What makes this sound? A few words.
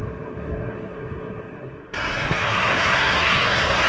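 jet engine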